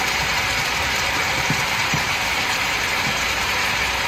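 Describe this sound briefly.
Turkey necks sizzling steadily as they sear in hot oil in a large pan over a high burner.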